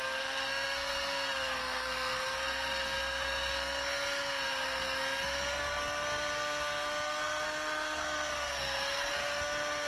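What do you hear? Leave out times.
600-size nitro RC helicopter in flight: its glow engine and rotors running with a loud, steady high-pitched whine.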